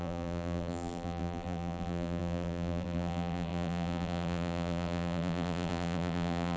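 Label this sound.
train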